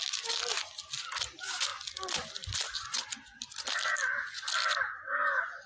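Knife blade scraping and peeling the dry papery skin off a red onion: a run of crackles, scrapes and small tearing sounds. Calls in the background from about three and a half seconds in.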